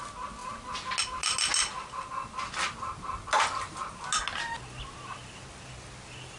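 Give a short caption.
Metal spoons clinking against a small ceramic bowl while a chili dipping sauce is stirred.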